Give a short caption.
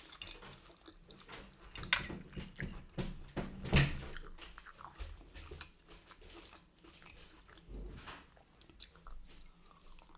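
A person chewing and crunching food close to the microphone, with wet mouth clicks.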